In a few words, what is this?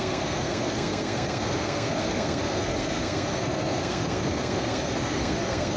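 river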